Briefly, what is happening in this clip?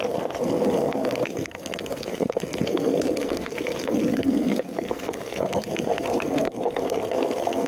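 Underwater sound picked up by a camera held below the surface: a muffled, steady watery rush with frequent sharp clicks throughout.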